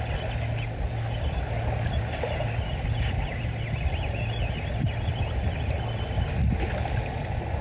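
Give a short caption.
Wind rumbling on the microphone over small waves washing up on a sandy beach, with a few soft low thumps.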